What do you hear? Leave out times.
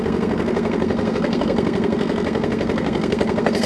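Benford dumper's diesel engine running with no exhaust fitted, a rapid, even chugging as the dumper is driven along.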